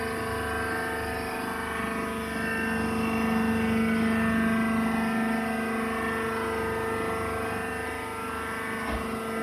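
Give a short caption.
Hydraulic baler's power unit, electric motor and pump, running with a steady drone made of a low hum and several held higher tones.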